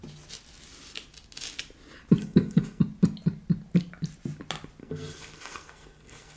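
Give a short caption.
A paper napkin being picked up and unfolded, its paper rustling softly.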